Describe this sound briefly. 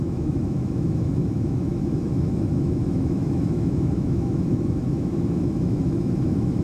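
Steady low roar inside the cabin of a Boeing 767-300ER airliner in flight, from the engines and the air rushing past, with faint steady whines above it.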